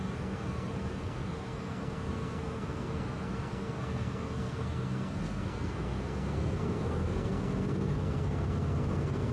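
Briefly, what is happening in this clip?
Interior sound of a 2006 New Flyer C40LFR bus on the move.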